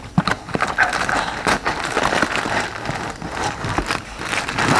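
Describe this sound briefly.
A cardboard tripod box being opened by hand and the tripod slid out in its plastic bag: rustling cardboard and crinkling plastic with many small clicks and taps.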